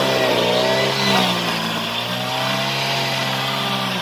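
Brush cutter engine running at high speed, its pitch wavering slightly as the spinning trimmer-line head is swept through grass.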